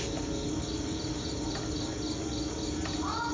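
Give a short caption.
Crickets chirping in an even, repeating pulse, over a steady low hum.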